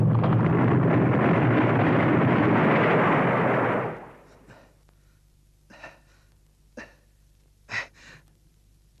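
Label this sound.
rockfall, human voice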